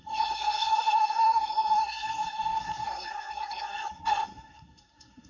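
Steam locomotive whistle: one long, steady blast of about four seconds, then a short toot right after it, as the train approaches.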